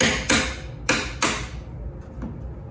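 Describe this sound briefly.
Claw hammer tapping a brass punch against a C3 Corvette's hood-latch striker to nudge it into adjustment.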